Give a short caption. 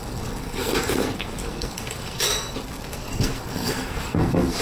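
Eating at a table with chopsticks.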